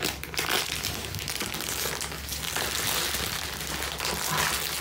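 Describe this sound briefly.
Cardboard box being pried open by hand and its plastic-bagged contents pulled out.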